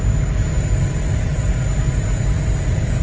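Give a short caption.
Large container ship's diesel engine running as the ship approaches: a steady low rumble with a faint steady hum of tones above it.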